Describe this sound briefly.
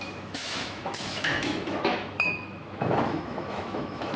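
Glass champagne bottles knocking and clinking against one another and the metal rail of a rotating accumulation table on a bottling line, with a continuous mechanical rattle and a few brief bright glass pings.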